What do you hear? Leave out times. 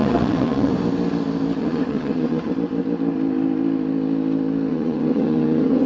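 Benelli TNT 600i's inline-four through a Toce aftermarket exhaust, running at low speed.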